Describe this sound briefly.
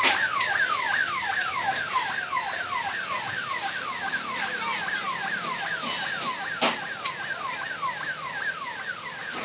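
Siren of a motorcycle sidecar ambulance sounding a fast yelp.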